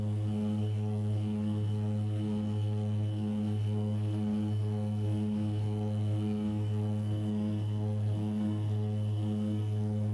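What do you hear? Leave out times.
Seaplane's propeller engines at takeoff power through the takeoff and climb, heard from inside the cabin: a steady low drone with a slow pulsing beat.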